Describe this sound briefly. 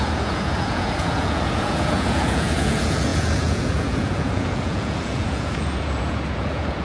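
Buses and coaches running close by in street traffic: a steady low engine rumble.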